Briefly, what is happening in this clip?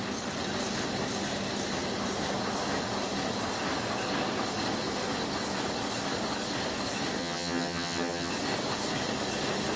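Mitsubishi four-colour sheetfed offset press running: a steady, loud mechanical clatter of its cylinders, rollers and gears, with a continuous hiss.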